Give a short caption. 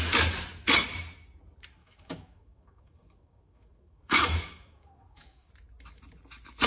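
Metal tools clicking and clanking in short bursts, with single knocks between them, as a wrench turns the screw of a C-clamp ball joint press to force a ball joint out of a control arm.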